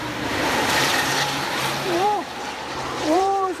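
A road vehicle passing at speed on the toll road: a rush of engine and tyre noise that swells and fades within the first two seconds over a steady low hum. Later come two short calls that rise and fall in pitch.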